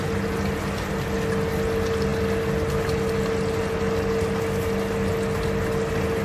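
Curry simmering in a steel pot on an electric hob: a steady watery hiss with a constant hum underneath.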